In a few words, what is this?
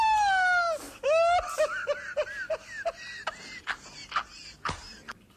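human voice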